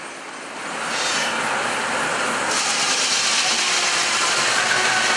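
Steam-powered sawmill head rig and carriage machinery running, growing louder about half a second in, with a loud high hiss starting suddenly about two and a half seconds in.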